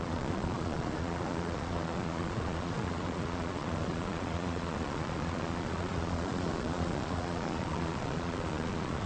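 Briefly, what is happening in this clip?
Steady rushing of flowing stream water.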